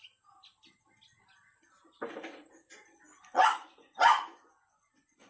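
A dog barking: a rougher first bark about two seconds in, then two loud, sharp barks about half a second apart, and a faint one near the end.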